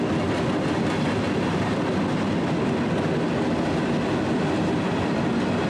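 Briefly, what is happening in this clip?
Freight train of tank cars and covered hopper cars rolling past at speed.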